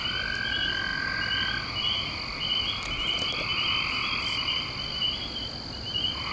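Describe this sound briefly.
A night chorus of several kinds of frogs calling at once.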